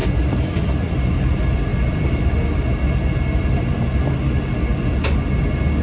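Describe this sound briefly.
Steady cabin noise inside an Embraer E195 airliner on approach: a low rumble of airflow and the CF34 turbofan engines with a faint steady whine above it. A few brief faint clicks come through, about five in all.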